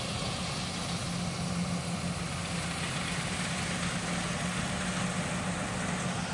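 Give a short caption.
Combine harvester's engine running steadily at work in a rice field, growing gradually louder over the stretch.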